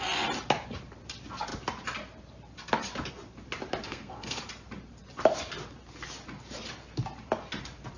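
A dog making soft sniffing and whimpering sounds close to a cat, with scattered light taps and knocks.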